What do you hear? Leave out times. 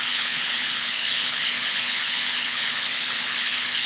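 A huge roosting flock of common starlings chattering and whistling in the trees as one dense, high-pitched din.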